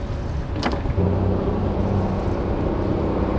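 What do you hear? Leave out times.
Small boat's motor running under a steady low rush of wind and water.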